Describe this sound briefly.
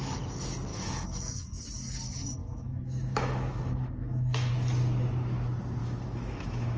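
Stainless steel pipe ends being scrubbed by hand with an abrasive scouring pad and wiped with a cloth: a steady rubbing scrape, broken by a few sharp clicks of handled parts. The scrubbing cleans the pipe mouths before welding.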